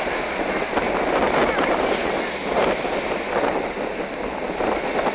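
Rough surf breaking and washing up the beach, with wind buffeting the phone's microphone and the steady drone of a hovercraft's engines and propellers passing close offshore.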